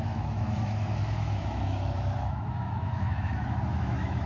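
A pack of race cars running laps on an oval short track, their engines blending into a loud, steady drone.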